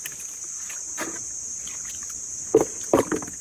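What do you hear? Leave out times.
Muddy pond water sloshing and splashing as fish are groped for by hand, in scattered separate splashes.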